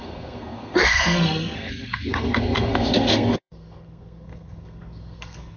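A person bursts out laughing loudly and breathily, in short repeated pulses, then the sound cuts off abruptly to quiet room noise with a few faint clicks.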